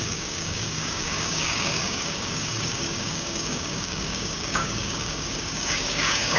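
Chopped vegetables sizzling steadily in a hot wok while a metal spatula stirs them; about halfway through, beaten eggs are poured into the pan.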